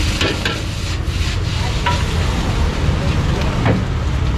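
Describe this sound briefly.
Metal ladle scraping and clinking in a wok as fried rice sizzles over a gas wok burner, with the burner's steady low rumble underneath.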